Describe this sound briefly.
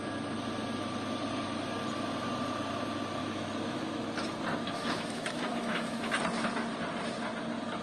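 An excavator's diesel engine runs steadily.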